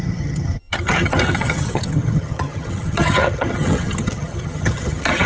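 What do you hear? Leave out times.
A long metal paddle scraping and knocking against a large aluminium cooking pot as a big batch of biryani rice is stirred: irregular sharp clicks and scrapes over a low rumble.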